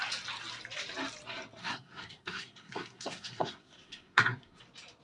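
Wooden spoon stirring tagliatelle in a creamy spinach sauce in a frying pan: faint, short, irregular wet stirring strokes, with a sharper knock about four seconds in.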